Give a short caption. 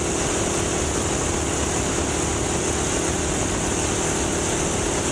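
Boeing Stearman biplane's radial engine and propeller running steadily under power in a climb, with the rush of the open-cockpit slipstream on the microphone.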